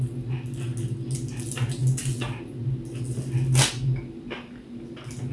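A person biting into and chewing a soft custard-filled bun, with small wet mouth clicks and smacks scattered through, the loudest about three and a half seconds in, over a steady low hum.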